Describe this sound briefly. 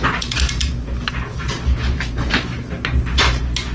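Torque wrench ratcheting on an ARP connecting-rod bolt as it is tightened toward 43 ft-lb: scattered metallic clicks.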